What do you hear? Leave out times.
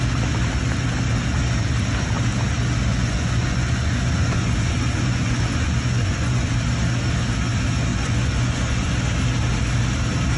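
Curry of bottle gourd, ridge gourd and potato boiling in a pan as whole koi fish (climbing perch) are added and stirred in: a steady bubbling with a low hum underneath.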